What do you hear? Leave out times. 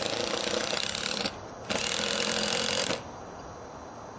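Cordless power driver driving a long screw through a roof-mount flashing into the roof deck, in three long runs with short pauses between them and a brief final blip.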